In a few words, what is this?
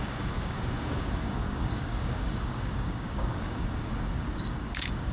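camera shutter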